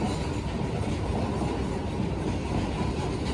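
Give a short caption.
Freight train wagons rolling past, a steady heavy rumble with continuous wheel clatter over the rail joints.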